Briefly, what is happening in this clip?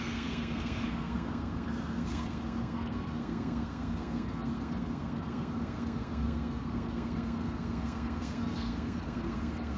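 Interior of a London Underground S Stock train running: a steady low rumble of wheels on rail with a constant hum.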